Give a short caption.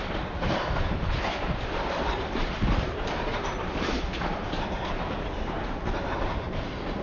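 Running footsteps on a hard floor and movement noise picked up by a head-mounted camera, as irregular knocks over a steady background din.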